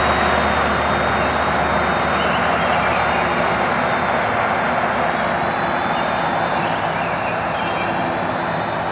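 Quadcopter's electric motors and propellers buzzing steadily in flight, with a thin high whine on top, fading slowly as the craft flies farther off.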